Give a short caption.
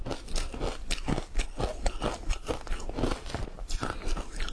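Ice chunks dusted with matcha powder being bitten and chewed, a dense run of sharp crunches one after another.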